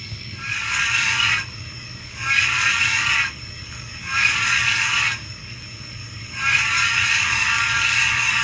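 Steam whistle from the sound decoder of a Bachmann Spectrum 4-8-2 Mountain model locomotive, blown in four blasts: three of about a second each, then a longer one of about three seconds, over a low steady hum.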